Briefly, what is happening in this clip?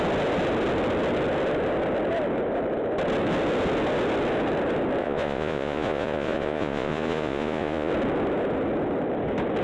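Fireworks going off in a dense, continuous barrage, heard as one unbroken, distorted roar that overloads the microphone, with no single bangs standing out.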